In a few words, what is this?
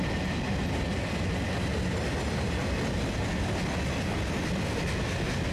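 freight train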